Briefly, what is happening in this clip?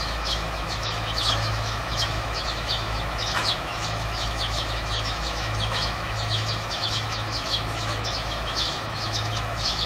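Swallows twittering at the nest.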